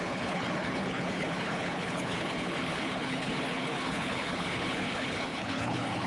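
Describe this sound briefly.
Hitachi crawler excavator running steadily, its diesel engine humming under the clatter and creak of its steel track links and rollers.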